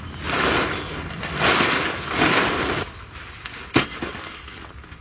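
Plastic tent groundsheet rustling and flapping in several swishes as it is shaken out and spread, then a single sharp click about four seconds in.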